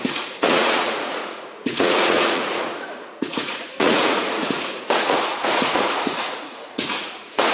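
Aerial fireworks display: a rapid string of loud bangs, roughly one a second, each dying away in a rumble and crackle.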